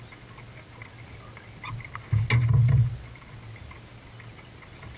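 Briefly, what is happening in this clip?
Knocks and thumps on a boat's deck as a fish and landing net are handled.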